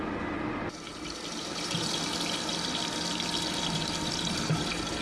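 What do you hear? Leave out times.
Sliced onions and carrots sizzling in olive oil in the heated bowl of a Magimix Cook Expert on its browning programme.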